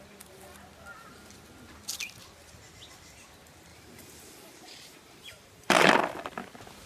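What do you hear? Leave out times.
Scattered footsteps, clicks and knocks on stony ground as fallen green jocotes are gathered by hand among loose rocks. The sounds are sparse against a quiet background.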